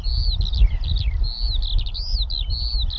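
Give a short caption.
Skylark singing its continuous, rapid high warble of quickly rising and falling notes without a break, over a low rumble of wind on the microphone.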